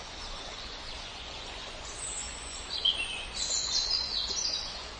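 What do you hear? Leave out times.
Small birds chirping and trilling again and again over a steady background hiss.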